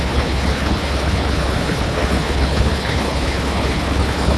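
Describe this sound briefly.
Steady, loud rush of a muddy mountain stream in flood pouring through a narrow channel.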